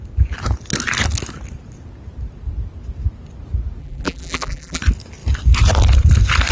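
Dry gravel and grit crunching on stony desert ground, in a short cluster about a second in and a longer run from about four seconds on, with a low rumble under the later run.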